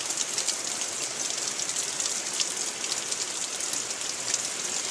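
Heavy downpour: a steady hiss of rain with many sharp ticks of drops striking close by.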